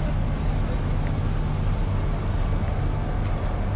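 An engine running steadily at idle, a low even hum with no change in speed.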